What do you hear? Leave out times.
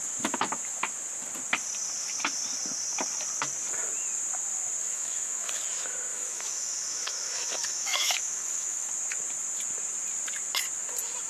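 Steady high-pitched insect chorus, with scattered sharp knocks.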